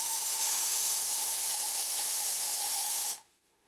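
Aerosol can of air freshener spraying in one continuous hiss for about three seconds, then cutting off sharply.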